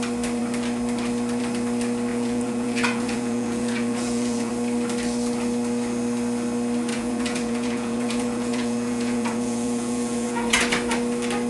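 Treadmill motor running with a steady hum. Over it come light, irregular clicks of a dog's feet on the moving belt, with a short cluster of louder ticks about ten and a half seconds in.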